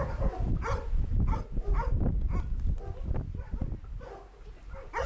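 Two dogs making excited vocal sounds, drawn-out whines and yips, as they jump up on a seated person, over a low rumble. The calls die down about three-quarters of the way through.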